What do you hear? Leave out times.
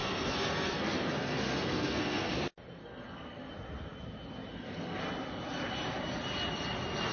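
Jet noise from a twin-engine Embraer airliner's turbofan engines as it flies low overhead, a steady dense roar with a faint falling whine.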